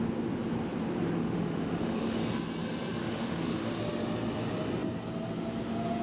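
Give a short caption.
Keihan 7000 series electric train pulling slowly into a station platform.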